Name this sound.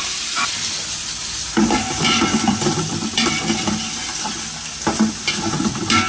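frying garlic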